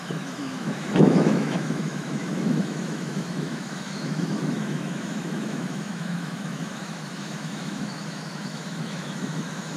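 Steady low outdoor rumble with no clear pitched engine or motor note, broken just over half a second in by a loud, sudden burst that dies away within half a second.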